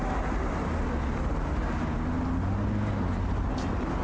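Steady city street noise: road traffic running, with passers-by talking faintly in the background.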